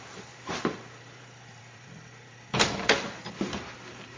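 Interior door being opened by its knob: a light click about a second in, then two loud sharp knocks close together just past the middle, followed by a few smaller clicks and taps.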